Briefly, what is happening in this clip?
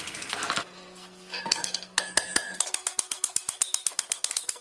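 Power hammer pounding red-hot iron in rapid, even blows.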